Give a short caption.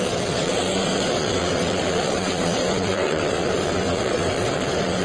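Loud, steady roar of forge-shop machinery at a 5-ton hydraulic forging hammer.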